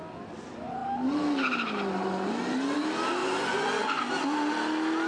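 Two Ford Mustang V8s, a supercharged 2003 SVT Cobra and a turbocharged 2006 GT, run hard off the drag strip start line. The sound gets much louder about a second in, and the engine pitch dips and then climbs steadily under acceleration.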